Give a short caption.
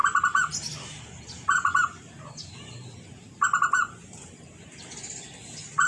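Zebra dove (perkutut) singing.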